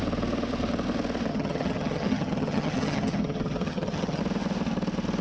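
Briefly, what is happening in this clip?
A 250cc single-cylinder air-cooled motorcycle engine fitted in a ride-on lawn mower, running steadily, freshly kick-started, through a short homemade upright exhaust stack. The owner notes some air leaking in at the homemade intake manifold.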